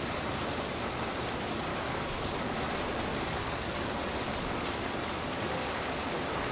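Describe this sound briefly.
Slurry desanding plant running: a steady rushing hiss like pouring water from the slurry on its vibrating screens.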